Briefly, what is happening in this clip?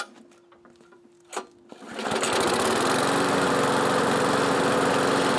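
4¾ hp Briggs & Stratton single-cylinder engine on a Craftsman push mower.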